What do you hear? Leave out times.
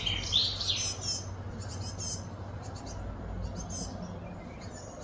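Outdoor ambience with birds calling.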